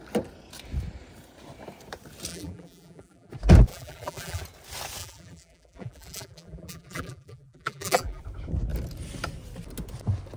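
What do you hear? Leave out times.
Clicks, rattles and knocks.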